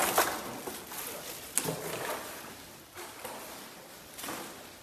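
A shovel scraping and knocking through wet debris on a flooded floor: a loud scrape at the start and another about half a second later, then quieter scrapes about two seconds and four and a half seconds in.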